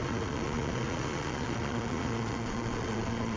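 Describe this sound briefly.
Heavy diesel engines of a dump truck and a crawler bulldozer running steadily while the truck's bed is raised to tip soil.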